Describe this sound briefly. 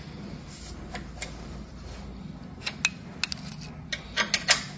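Metal hex key clicking and clinking in the screw heads and against the treadmill's steel frame as the upright's screws are turned by hand: irregular sharp clicks, a few of them much louder, over a low steady hum.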